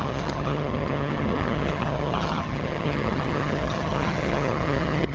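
Whitewater rapid rushing loudly around a kayak running down it, with spray splashing against the camera and a few short sharp splashes, and a brief dip in the sound about five seconds in.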